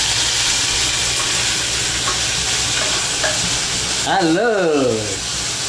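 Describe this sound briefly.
Sliced onions sizzling as they fry in hot oil in a steel pressure cooker, stirred with a wooden spatula. The sizzle grows slowly quieter.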